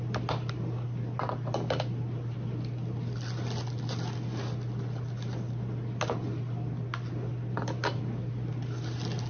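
Brown sugar being scooped from its bag with a plastic measuring cup and tipped into glass canning jars: scattered light clicks and taps of the cup against the jars and the bag, with some rustling, over a steady low hum.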